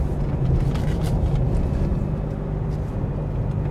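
Steady road and engine noise of a moving car heard from inside the cabin, a low even drone with a few light clicks about a second in.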